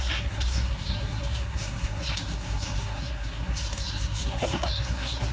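Birds chirping faintly in short high calls, most of them in the first half-second, over a steady low hum.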